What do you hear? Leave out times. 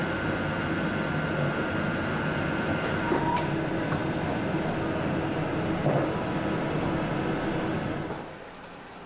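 Steady hum and whine of pottery-factory machinery running, with a few faint clicks.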